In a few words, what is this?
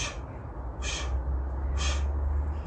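breathing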